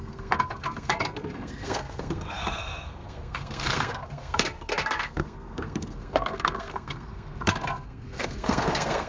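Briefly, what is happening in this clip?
Aluminium drink cans and plastic bottles clattering as they are fed one after another into a TOMRA reverse vending machine, with many irregular knocks and clinks of containers striking the intake and dropping inside, over a faint steady hum.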